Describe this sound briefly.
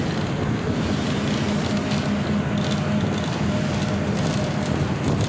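City bus running, with a steady engine drone and road noise heard from inside the cabin.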